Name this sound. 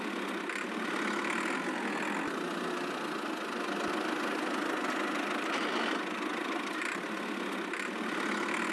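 engine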